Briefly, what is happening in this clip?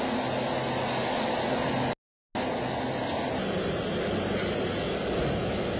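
Loud, steady roar of forge-shop machinery at a 5-ton hydraulic forging hammer.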